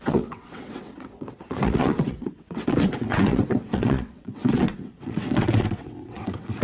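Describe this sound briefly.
A cardboard case of trading-card boxes being cut open and unpacked by hand: irregular scraping, tearing and crinkling of cardboard.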